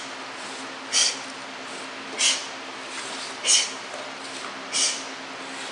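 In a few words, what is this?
breathing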